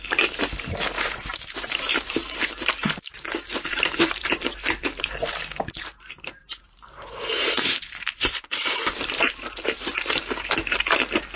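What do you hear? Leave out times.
Close-miked chewing of a crispy fried chicken burger: dense wet crunches and crackles of breading.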